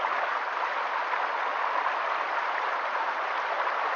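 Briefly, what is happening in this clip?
Shallow rocky stream flowing over small cascades: a steady, even water noise that does not change.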